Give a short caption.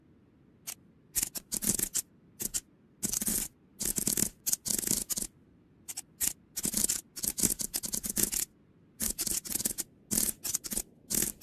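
Computer keyboard being typed on, fast runs of key clicks broken by short pauses.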